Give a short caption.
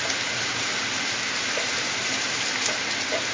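Heavy rain pouring steadily, an even hiss.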